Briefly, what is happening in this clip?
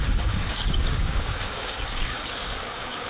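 Outdoor ambience at a wildlife camera.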